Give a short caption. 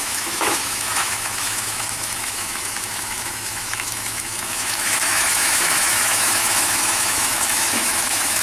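Meat and potato curry sizzling faintly in a nonstick wok.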